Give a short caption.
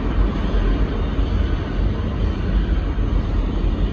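2023 Kawasaki R211A subway train pulling out of the station.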